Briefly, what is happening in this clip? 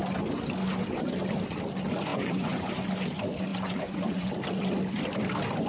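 Small boat under way: a motor hums at one steady pitch throughout, under the splashing and lapping of water against the hull.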